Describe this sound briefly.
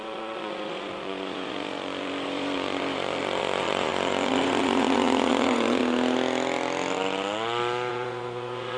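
RCGF 20cc two-stroke gasoline engine and propeller of a Seagull Decathlon 120 model airplane in flight, its note rising and falling with throttle and passes.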